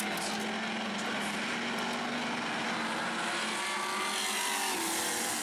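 Demo race cars' engines running at speed around an oval track: a loud, steady engine drone whose pitch shifts a little in the second half.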